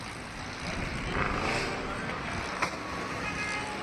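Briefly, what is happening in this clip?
Wind rushing over the microphone of a camera mounted on a Slingshot reverse-bungee ride as the capsule swings and spins through the air.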